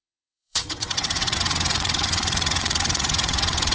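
Film projector running: a sharp click about three-quarters of a second in, then a fast, even mechanical clatter that holds steady.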